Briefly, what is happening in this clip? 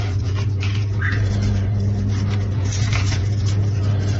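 A steady low hum, with scattered light clicks and leafy rustling as a mint plant is handled and pressed into a plastic flowerpot resting on a glass aquarium lid.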